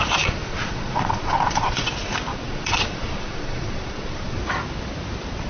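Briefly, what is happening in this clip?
A scattered series of light clicks and taps as a clear plastic ruler is set down and shifted on cardstock on a cutting mat and a hand tool is drawn along its edge.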